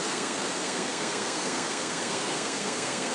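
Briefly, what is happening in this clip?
Fast-flowing mountain stream rushing and splashing over rocks and down a small cascade: a steady hiss of water with little deep rumble.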